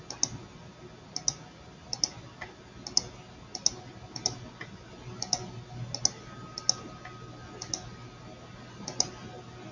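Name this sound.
computer clicks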